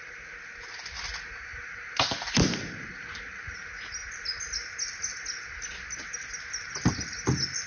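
A bow shot from a PSE Carbon Stealth: a small click, then a sharp crack of the string's release with a short ring, about two seconds in. A few soft knocks follow later, and birds chirp high and thin.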